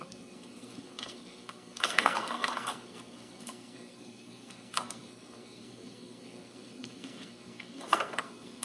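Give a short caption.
Hard plastic clicking and clattering from a circular ball-track cat toy as kittens bat at it and the ball inside. It comes in short irregular bursts.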